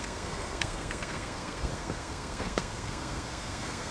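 Steady hiss of heavy rain falling, with a few sharp ticks of single drops striking close by, one about a second in and one near three seconds.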